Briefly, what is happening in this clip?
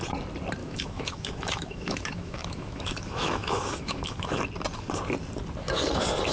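Close-up eating sounds of several people: chewing and biting boiled organ meats, slurping from small bowls, and spoons clicking against bowls, in irregular bursts.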